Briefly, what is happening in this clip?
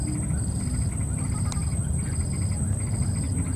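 Insects calling.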